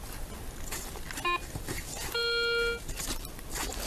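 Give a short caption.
Garrett ACE 250 metal detector sounding target signals.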